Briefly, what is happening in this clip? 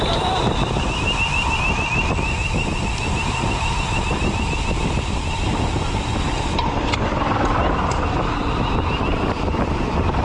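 Wind buffeting the microphone of a camera mounted on a racing bicycle, with tyre and road noise as the riders ride along.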